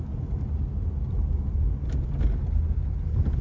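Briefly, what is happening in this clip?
Steady low rumble of a car driving, its engine and tyre noise heard from inside the cabin, with a few faint clicks.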